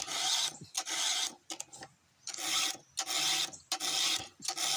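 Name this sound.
chainsaw file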